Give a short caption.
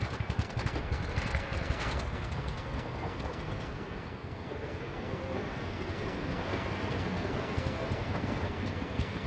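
Loaded luggage trolleys rolling over pavement, their wheels and wire frames rattling continuously.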